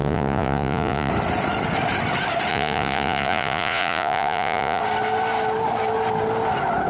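Drift car sliding through a continuous drift, its engine held at high revs over the hiss of tyres skidding on asphalt. The car holds a steady engine note for the whole slide.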